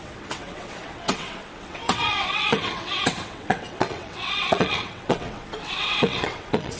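Goat meat being chopped: about a dozen sharp blows, roughly one every half second, with goats bleating between and over them.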